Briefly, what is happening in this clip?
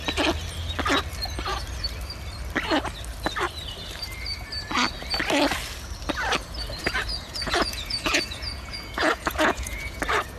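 Mallard hen giving short quacks, over a steady run of high, evenly spaced peeps from her ducklings.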